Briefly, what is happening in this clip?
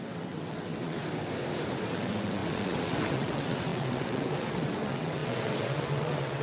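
Several dirt-track modified race cars running at speed together, their engines gliding up and down in pitch as they pass. The sound swells and eases as the pack comes around and moves off.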